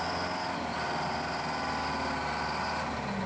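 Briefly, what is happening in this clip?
Terex 72-41 wheel loader's diesel engine running under load, revving up and down as the loader drives and raises its bucket, with a steady high whine over the engine note.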